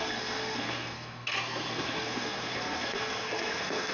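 Starter motor steadily cranking a Chevy 5.3 V8 with no compression bite, a spark test with a spark plug out, with one sharp snap about one and a half seconds in.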